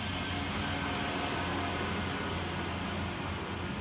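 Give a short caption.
SA136 diesel multiple unit passing through the station without stopping.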